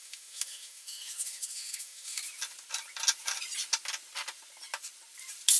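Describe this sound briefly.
Irregular clicks, knocks and scraping of vinyl floor planks being handled and fitted.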